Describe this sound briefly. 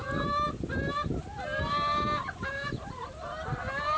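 A flock of domestic hens clucking and cackling, with many overlapping calls.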